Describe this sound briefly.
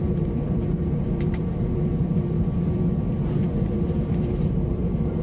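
Airbus A321 cabin noise on the ground before takeoff: the jet engines running at idle with a steady hum and a couple of steady tones over a low rumble.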